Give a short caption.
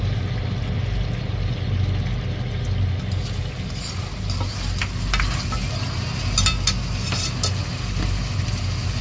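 Pork ribs bubbling and sizzling in a stainless-steel wok in a soy sauce, vinegar and tuna-extract sauce, with a steady low hum underneath.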